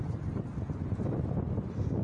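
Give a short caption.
Wind buffeting a phone's microphone while riding a bicycle: a steady, loud rumbling rush.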